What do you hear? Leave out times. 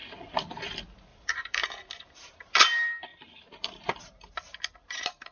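Shotgun shells and gun metal being handled: irregular small clicks and rattles.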